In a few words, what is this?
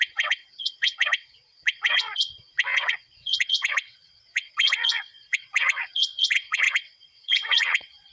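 quail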